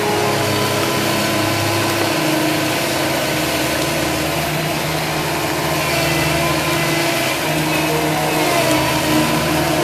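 Komatsu PC160LC excavator's diesel engine running under hydraulic load as the boom pushes against a cedar snag. The engine note shifts a few times.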